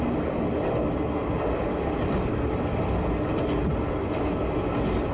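Jōsō Line diesel railcar running steadily, heard on board: a continuous engine and wheel-on-rail drone with a steady low hum.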